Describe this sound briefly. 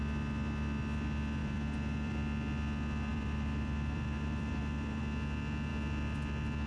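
An Airbus A321's underwing jet engine and the airflow around it, heard from inside the cabin beside the wing during the climb after takeoff.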